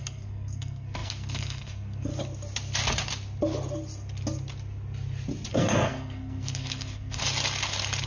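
Baking paper rustling and crinkling in a pie plate as crumbly dough is dropped in and pressed down by a gloved hand, with scattered light knocks and one sharp knock about five and a half seconds in. A low steady hum runs underneath.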